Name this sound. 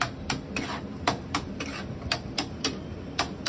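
spatula on griddle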